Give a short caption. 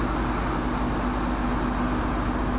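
Heavy truck's diesel engine running under way with tyre and road noise, its low note shifting in pitch a few times.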